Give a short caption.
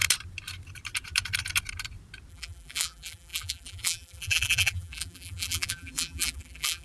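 Metal mortise door lock being worked by hand: many sharp, irregular metallic clicks and snaps of the lock mechanism, with some scraping of metal parts.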